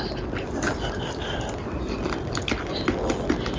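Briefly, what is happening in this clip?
A person chewing and biting food, faint, with scattered short clicks.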